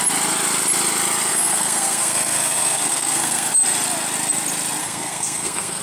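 John Deere riding lawn mower's engine running steadily under load while it pulls a towed rider through mud, slowly fading as the mower drives away.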